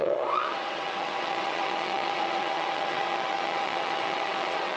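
Metal lathe starting up, its whine rising over about the first second, then running steadily while it turns a stainless steel rifle barrel's tenon.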